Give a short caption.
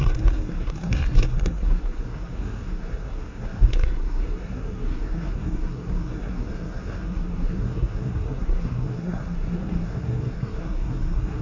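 Car interior noise while driving: a steady low rumble of engine and tyres, with a few short knocks and rattles here and there.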